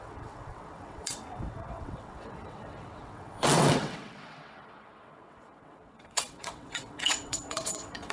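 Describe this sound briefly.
A single shot from a Ruger American Go Wild bolt-action rifle in .300 Winchester Magnum, fitted with a muzzle brake: one very loud, sharp report with a ringing tail.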